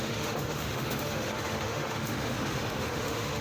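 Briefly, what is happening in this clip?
Old truck's engine running steadily under load, heard from inside the cab on a rough dirt track, with frequent small knocks and rattles throughout.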